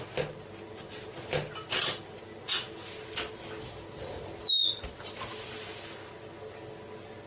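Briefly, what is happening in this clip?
A metal baking tray is slid onto an oven rack with a handful of light clicks and knocks.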